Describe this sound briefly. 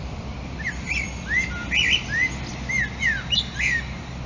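Songbirds chirping in scattered bouts.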